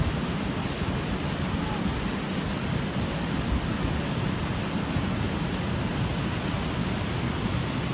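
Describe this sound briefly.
Waterfall pouring over stepped rock ledges.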